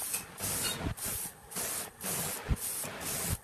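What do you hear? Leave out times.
Compressed-air spray gun hissing in many short bursts with brief gaps, spraying a clear finish onto a wooden vase.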